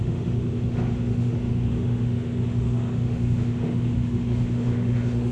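Steady low machine hum over a low rumble, holding two even tones with no change.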